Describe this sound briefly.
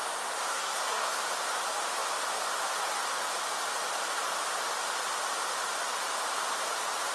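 Rushing water of a fast mountain stream tumbling over a small stepped weir and rocks: a steady, even rush.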